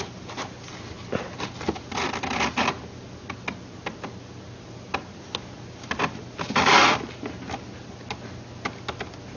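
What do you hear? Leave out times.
Kittens' claws scratching and scrabbling on a cardboard box: scattered sharp taps and clicks.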